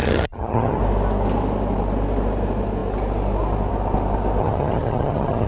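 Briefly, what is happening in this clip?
Steady ambient noise of a large stone church interior with a low rumble.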